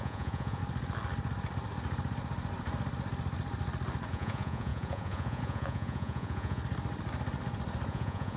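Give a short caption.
Small engine driving a mini baler, running steadily as it presses cedar shavings into bales, with a few faint clicks.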